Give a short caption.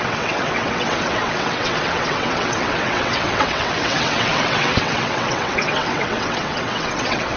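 Heavy rain pouring steadily, a dense hiss of drops with scattered sharper patters.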